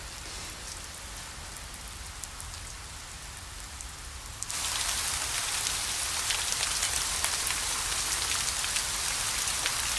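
Steady rain falling and dripping from the edge of a thatched roof, with scattered drop ticks. It steps up suddenly to a louder, fuller rain about four and a half seconds in.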